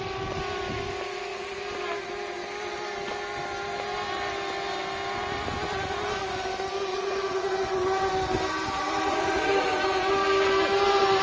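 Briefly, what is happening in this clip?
Quadcopter drone flying overhead.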